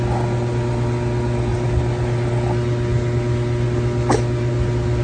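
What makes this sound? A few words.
hum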